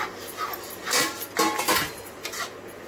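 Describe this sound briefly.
Makhana and dry fruits tipped from a steel plate and stirred with a spatula into thick sugar syrup in a steel kadai.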